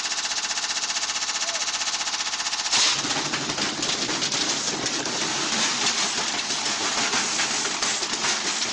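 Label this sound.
washing machine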